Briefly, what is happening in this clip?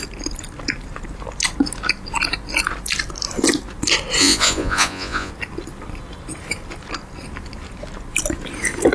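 Close-miked chewing and biting of roasted pigeon meat and rice, with irregular wet smacks and clicks of the mouth.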